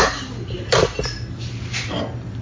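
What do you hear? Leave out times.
Ceramic dishes clattering as a bowl and plate are handled and set down.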